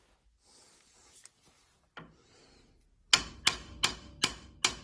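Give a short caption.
Ball-pein hammer tapping on steel locking pliers clamped onto a seized brake caliper bleed nipple, to shock the stuck thread loose.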